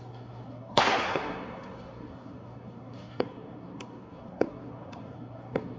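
Indoor batting-cage sounds: one loud sharp hit with a hissing tail that fades over about a second, about half a second in, then several short sharp knocks spaced about a second apart, over a steady low hum.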